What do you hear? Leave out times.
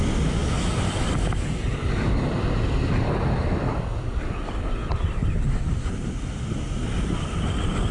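Strong wind buffeting the microphone in a loud, uneven low rumble, over waves breaking on the beach.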